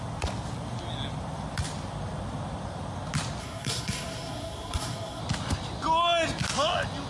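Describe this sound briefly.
Volleyball being played on sand: a string of sharp slaps as hands and forearms strike the ball, through several rallies.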